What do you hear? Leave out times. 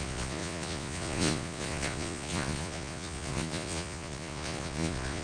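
Engines of log-splitting machinery running steadily.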